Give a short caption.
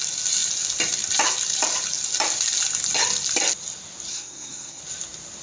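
Scrambled eggs sizzling in oil in a nonstick pan while a spatula chops and stirs them into small pieces, with repeated scrapes and taps on the pan.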